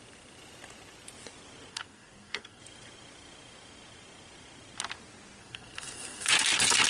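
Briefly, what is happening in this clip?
Gray styrene model-kit sprues clicking and clattering against each other as they are handled.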